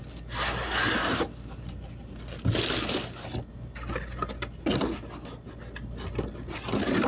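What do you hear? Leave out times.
Clear plastic packaging crinkling and rustling in irregular bursts as it is handled and opened by hand, with occasional sharp knocks against a wooden table.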